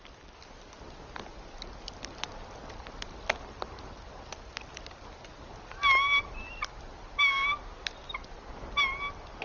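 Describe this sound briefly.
Bald eagle calling: two bouts of short, high, repeated chirping notes.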